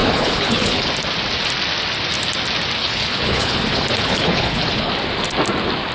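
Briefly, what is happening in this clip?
Heavy rain falling steadily, with three long rolls of thunder.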